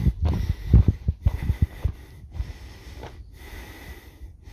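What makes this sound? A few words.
breathing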